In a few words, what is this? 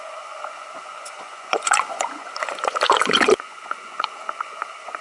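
stream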